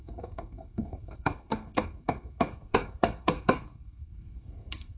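Small plastic cup tapped over and over against the mouth of a plastic water bottle, knocking citric acid crystals into the water: a quick run of sharp plastic taps, about three a second, loudest in the middle, with one last tap near the end.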